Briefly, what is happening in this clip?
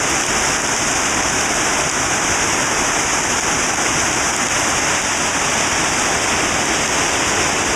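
Fast river rapids rushing over rocks: a steady, unbroken wash of whitewater noise.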